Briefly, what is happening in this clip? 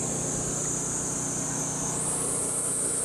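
A vehicle engine running steadily at idle.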